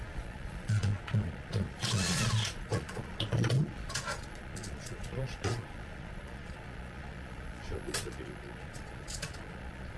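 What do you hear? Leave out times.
Cordless drill-driver whirring in several short bursts, driving screws into laminated chipboard furniture panels. Between the bursts come knocks and clatter of the panels being handled.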